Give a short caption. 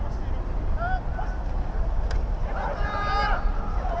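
Wind buffeting the microphone in a steady low rumble, with distant shouts from football players on the field: short scattered calls.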